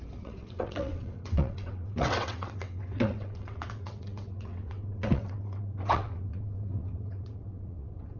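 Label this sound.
microwave door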